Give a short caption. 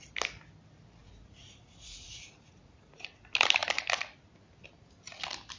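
Crinkling and tearing of a small vanilla packet being opened and emptied onto the flour, in short crackly bursts.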